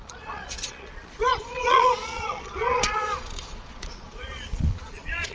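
People shouting out on an American football field as a play is run, the calls rising and falling in pitch about one and a half to three seconds in. A sharp clack comes about two and a half seconds in and a short low thump near the end.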